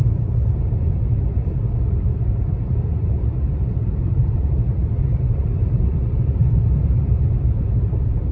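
Car cruising at highway speed heard from inside the cabin: a steady low rumble of tyre, road and engine noise.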